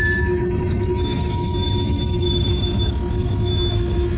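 Freight train of covered hopper cars rolling past: a steady low rumble of steel wheels on rail, with several high, steady wheel squeals held over it.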